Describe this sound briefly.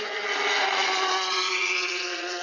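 Race car engines passing at speed: one car's note falls away.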